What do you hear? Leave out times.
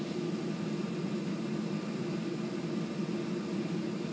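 Steady cabin hum of a jet airliner on the ground with its engines at low power, heard from inside the passenger cabin; a deep, even drone with faint steady whines above it and no change in pitch.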